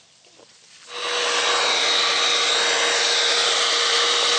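Cordless drill starting up about a second in and running at a steady, even speed as it bores a pilot hole into a wooden board, pre-drilling so the board doesn't split.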